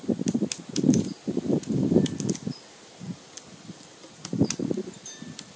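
Outdoor bird feeder ambience: irregular low rumbling gusts, like wind buffeting the microphone, loudest in the first half, with a few sharp taps and faint, short, high bird chirps.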